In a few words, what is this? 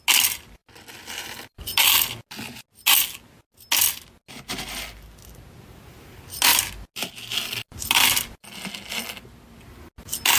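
wax beads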